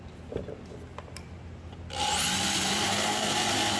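A few light knocks of plywood being handled, then about halfway through a corded electric drill starts and runs at high speed with a steady high whine, boring a screw hole in the plywood side panel of a bookshelf.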